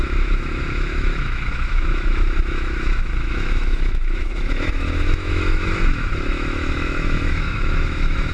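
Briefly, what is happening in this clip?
Off-road dirt bike engine running under the rider, its pitch rising and falling with the throttle over a rocky trail, with a steady low rumble and scraping, clattering noise from the ride.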